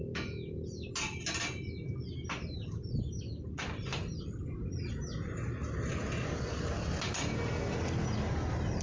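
Scattered sharp metallic clinks and taps, about ten, as steel workpieces are handled: a rusty steel disc and a locking C-clamp against steel bar and pipe. Behind them are small birds chirping repeatedly and a steady low background noise.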